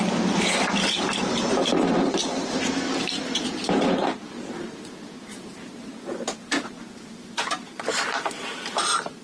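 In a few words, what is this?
plastic connectors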